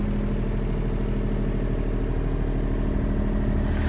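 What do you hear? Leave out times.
Perkins diesel engine of a Mosa GE 35 PSX super-silenced generator set running steadily at constant speed.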